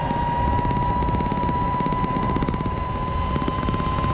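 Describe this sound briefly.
Motorcycle riding along, heard from the bike itself.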